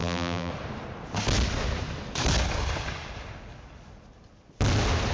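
Aerial firework shells bursting overhead: four loud booms, one at the start, one about one and a half seconds in, one about two and a half seconds in and one near the end. Each boom trails off in a long rumble.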